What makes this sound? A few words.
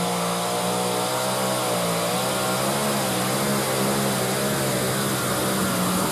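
tractor engine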